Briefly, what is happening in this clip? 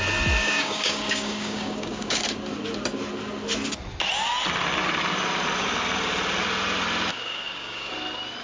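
A few metallic clanks and knocks.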